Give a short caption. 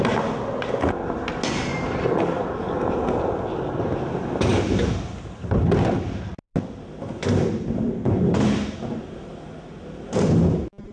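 Skateboard wheels rolling on a smooth concrete floor and ramps, punctuated by many sharp clacks and thuds of the board popping, landing and slapping down.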